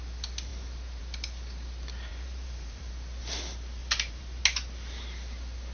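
A few faint computer keyboard key presses, mostly in quick pairs, over a steady low hum: keys struck to run a terminal install command and confirm it. The last press, a little past four seconds in, is the loudest.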